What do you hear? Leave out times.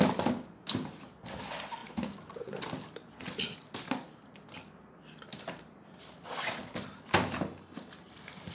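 Firecracker packets of cardboard and paper being picked up, shuffled and set down in a cardboard box: irregular rustling, scraping and light knocks.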